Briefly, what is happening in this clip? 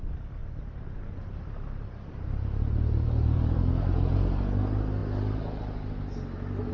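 Off-road 4x4 engines revving in repeated rising and falling surges under load as they climb a muddy, rutted track.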